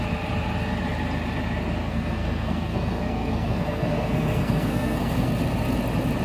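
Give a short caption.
Mini silage baler running steadily as chopped silage is fed in, a dense mechanical hum with several steady tones. It grows a little louder.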